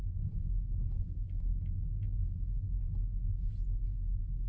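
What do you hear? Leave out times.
A car driving slowly along a rural road, heard from inside the cabin as a steady low rumble of engine and tyre noise.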